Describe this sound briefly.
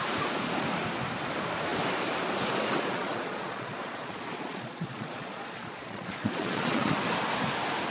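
Outdoor wind and surf.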